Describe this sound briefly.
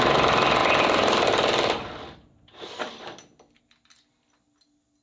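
Cordless impact driver hammering out half-inch lag screws from a wooden shelf board, in several bursts.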